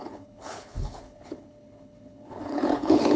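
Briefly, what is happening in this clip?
Craft knife blade scoring the protective paper over a diamond painting canvas, drawn along the edge of a plastic tray. Two scraping cuts.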